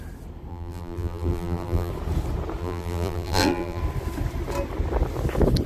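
Wind buffeting the microphone as a low, uneven rumble, with a brief sharper sound about three and a half seconds in.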